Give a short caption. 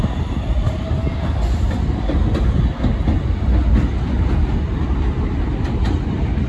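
New York City subway L train pulling out of an elevated station.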